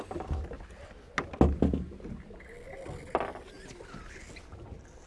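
A freshly landed sheepshead flopping and slapping on a fiberglass boat deck: a few sharp knocks, the loudest about one and a half seconds in.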